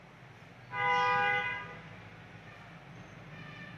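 A vehicle horn sounds once about a second in, a loud steady honk of just under a second, over a low steady hum.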